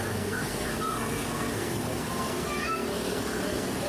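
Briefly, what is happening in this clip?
Engine of an old Zoomobile tour tram running steadily as the tram drives slowly along, a low even hum.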